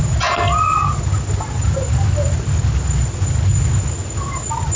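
A continuous high-pitched insect trill, like a cricket's, with a few faint short chirps.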